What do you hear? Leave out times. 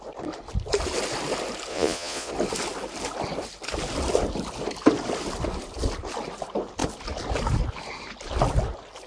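Stand-up paddleboard being paddled: water splashing and sloshing with the paddle strokes and against the board, with wind buffeting the microphone in irregular low thumps.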